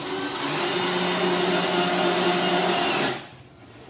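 DeWalt cordless drill/driver running steadily for about three seconds, driving a screw into the desk frame during assembly, then stopping abruptly. A sharp click comes just before the motor starts.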